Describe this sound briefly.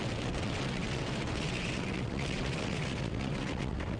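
Steady wind buffeting the microphone of a moving motorbike, with the ride's vehicle noise underneath.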